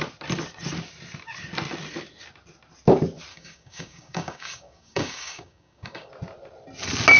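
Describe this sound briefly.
Wooden rolling pin rolling out puff pastry dough on a floured stone countertop: irregular soft rolling strokes and light knocks.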